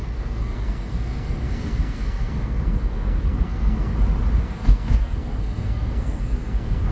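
A car driving, heard from inside the cabin: a steady low rumble of engine and tyres, with a couple of short knocks about four and a half seconds in.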